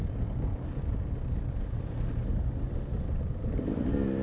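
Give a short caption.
Dirt bike engine running under load on a trail ride, its revs rising and falling over and over as the rider works the throttle.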